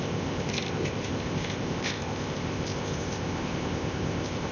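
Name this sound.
machine drone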